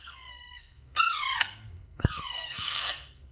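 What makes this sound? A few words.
parakeet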